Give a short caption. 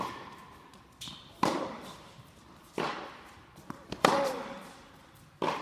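Tennis ball being hit back and forth with racquets in a rally on an indoor court.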